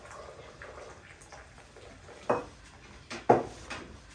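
Tea glasses and saucers knocking on a wooden table as they are set down: two sharp clinks about a second apart, the second louder, with a few lighter taps around them.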